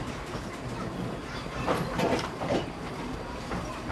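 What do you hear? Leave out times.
Miniature steam train running along its track, heard from aboard.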